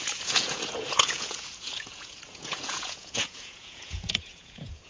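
Shallow muddy canal water sloshing and lapping, stirred up by a hand net on a pole swept through it, with a few soft knocks near the end.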